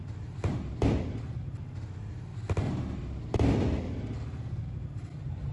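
Gloved blows thudding as the two sparring fighters land strikes on each other: four sharp thuds, the loudest about three seconds in.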